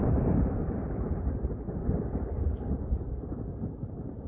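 Thunder rumbling, loudest at the start and slowly fading, following a close clap. A faint short high chirp repeats about once a second over it.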